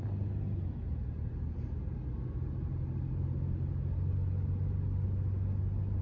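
Steady low drone of engine and road noise inside a moving car's cabin, growing slightly louder in the second half.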